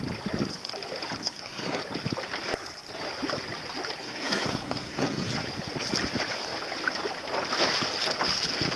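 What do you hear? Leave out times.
Wind buffeting the microphone and water rushing past a small moving boat, uneven and gusty, with a steady high hiss underneath.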